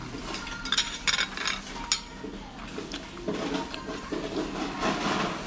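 Metal spoon and cutlery clinking against plates and dishes: a few sharp clinks in the first two seconds, then softer clatter.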